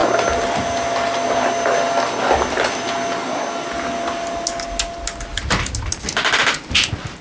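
Household vacuum cleaner running steadily, then cutting out about five or five seconds in, followed by a run of short sharp clicks and taps.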